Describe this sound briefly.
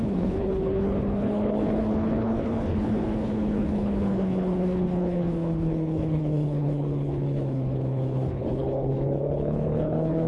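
Suzuki superbike's engine running on the move, its pitch rising and falling in slow waves as the throttle is opened and eased.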